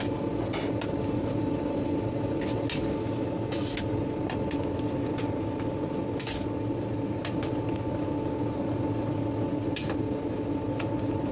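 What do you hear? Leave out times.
A steady mechanical hum.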